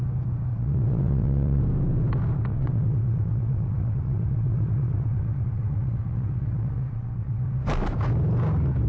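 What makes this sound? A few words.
car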